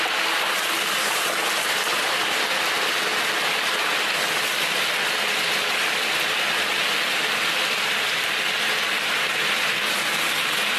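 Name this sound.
frying food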